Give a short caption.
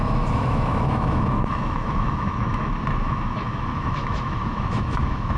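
Motorcycle riding at a steady speed.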